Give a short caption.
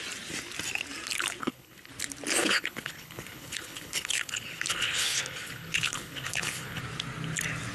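A person chewing and biting food.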